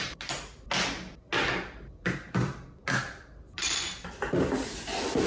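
Makeup bottles, compacts and tubes being picked up and set down one after another on a hard floor: a run of short clacks and knocks, roughly two a second, with busier rummaging in the second half.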